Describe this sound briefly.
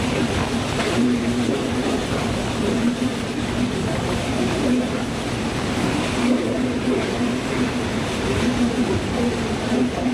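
Broad-gauge passenger train running at speed, heard from an open carriage window: a steady rumble of the wheels on the rails with a low hum underneath.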